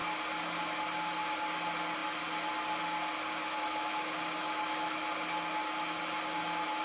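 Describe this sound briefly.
Aruba S3500-48P PoE switch's cooling fans running at full speed, a steady whir with a whine and a faint pulsing hum.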